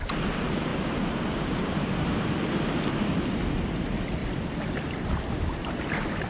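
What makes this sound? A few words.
surf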